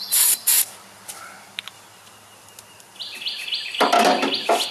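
Short rustling and clattering handling noises in the first second and again about four seconds in, with birds chirping in the background. No engine is heard running or cranking.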